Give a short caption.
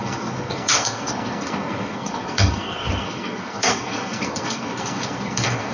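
Thick curry gravy simmering in a covered kadai, popping and spattering against the glass lid in irregular sharp pops, four of them loud, over a faint steady hum.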